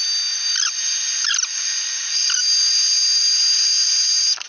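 Small heat gun running with a steady hiss and a high whine, with a few clicks of handling. It cuts off suddenly near the end.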